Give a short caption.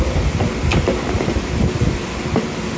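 Hand screwdriver turning a screw into a plastic gel blaster's body, with handling rustle and scattered small plastic clicks and ticks.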